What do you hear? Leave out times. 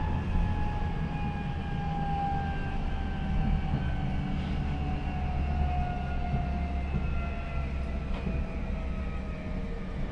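Seibu 6000 series electric train's Mitsubishi SiC VVVF inverter and traction motors whining, the whine falling steadily in pitch as the train slows, over the rumble of wheels on rail with occasional rail-joint clicks.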